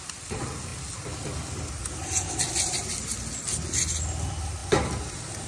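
Seasoning being shaken from a bottle over burgers on a gas grill. It comes as a few short bursts of light, scratchy patter over a low steady rumble, with two brief louder sounds near the end.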